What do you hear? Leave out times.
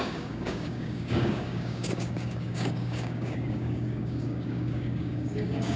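Indoor shop ambience: a steady low hum runs throughout, with knocks and rubbing from a handheld phone being swung about.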